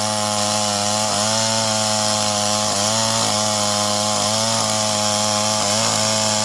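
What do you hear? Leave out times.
Stihl 381 two-stroke chainsaw running at full throttle while ripping lengthwise through a red meranti log, with brief dips in revs as the chain bites.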